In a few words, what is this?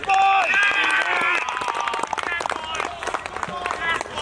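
crowd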